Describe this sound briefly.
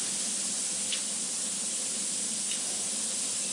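Steady hissing from robot welding-shop machinery, with a few faint metallic clicks.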